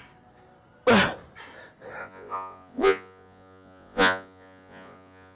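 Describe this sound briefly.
A man grunting loudly with the effort of each repetition on a pec deck machine, five short grunts, each dropping in pitch.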